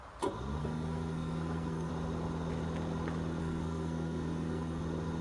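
A sharp pop, then the wood gasifier's electric blower spins up and runs with a steady hum, drawing air through the freshly lit gasifier to heat it up.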